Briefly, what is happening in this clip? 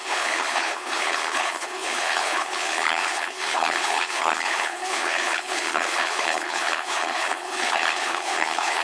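Goblin 570 electric RC helicopter flying aerobatics: its motor and rotor whine rises and falls in pitch as it manoeuvres and passes.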